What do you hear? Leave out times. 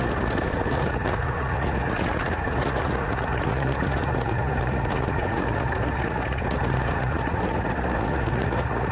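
Classic British motorcycle engine pulling away and accelerating, its note rising through the gears.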